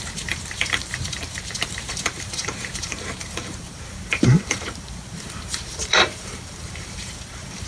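Light scattered clicks and taps from gloved hands handling a Fieldpiece SM480V refrigerant manifold and turning its valve knobs, as the reassembled valves are checked. A sharp click a little past the middle is the loudest sound.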